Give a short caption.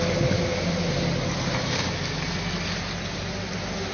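A small engine running steadily.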